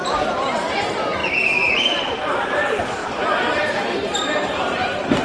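Futsal play in an echoing sports hall: voices calling out, a brief high squeak about a second in, and a sharp thump of the ball being kicked near the end.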